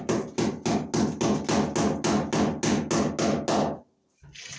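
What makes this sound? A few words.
hammer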